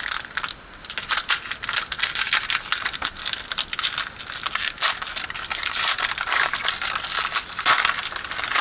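A hockey card pack's wrapper crinkling and tearing open, then the cards rustling and clicking as they are slid out and handled, with one sharp click about seven and a half seconds in.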